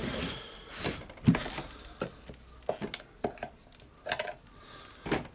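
Metal housing parts of a Hilti TE1000-AVR demolition hammer being handled and set down on a wooden workbench: scattered clicks, knocks and scrapes, with a rustle near the start and the sharpest knock near the end.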